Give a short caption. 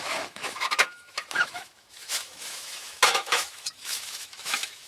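Thin titanium panels of a Pomoly T-Brick folding wood stove clinking and rattling as it is unfolded and assembled by hand, with dry leaves rustling underneath. The sound comes in irregular bursts, with a few sharp metal clicks.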